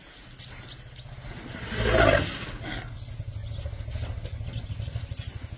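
A short, loud elephant call about one and a half seconds in, over a low, steady, pulsing rumble like an idling engine.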